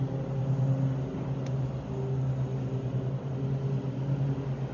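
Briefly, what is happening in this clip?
Lawn mower engine running steadily, a low drone with a few constant tones, swelling and easing slightly in loudness.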